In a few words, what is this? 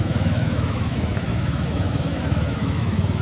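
engine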